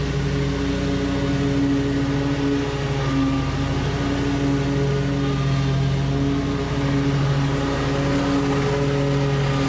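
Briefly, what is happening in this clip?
Toro Z-Master 4000 zero-turn mower running steadily while cutting grass, its engine hum holding an even pitch. It fades a little as the mower moves off across the yard.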